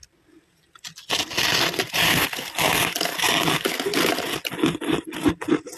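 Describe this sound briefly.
Thick freezer frost crunching and scraping in dense, rapid crackles.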